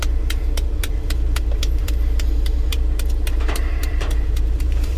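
Scattered hand clapping, a few irregular claps a second, over a steady low rumble.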